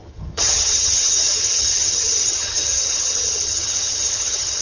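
A man breathes out in one long, steady 'tss' hiss through his teeth, like water landing in a hot metal pan, starting suddenly about half a second in after a quiet in-breath. It is a controlled out-breath from a breath-control warm-up for brass players.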